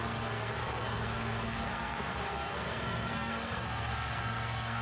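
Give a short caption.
A steady low mechanical hum over a constant, even rushing noise.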